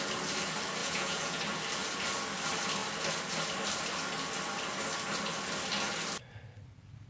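Kitchen faucet running steadily into a stainless steel sink, the stream splashing over a knife blade held under it. The water sound cuts off suddenly near the end.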